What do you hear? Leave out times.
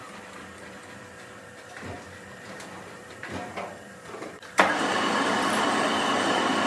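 Workshop metalworking noise: a few light metal knocks and clunks.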